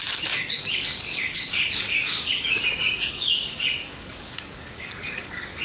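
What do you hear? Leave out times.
Machete chopping a bunch of green leaves against a wooden log, in short runs of quick strokes with pauses between. Birds chirp throughout.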